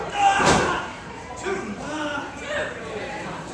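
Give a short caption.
Wrestling ring action.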